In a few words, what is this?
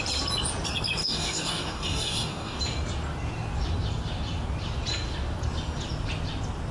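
goldfinch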